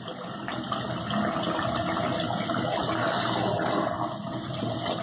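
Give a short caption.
Steady hissing from a pot of chicken and potato curry cooking.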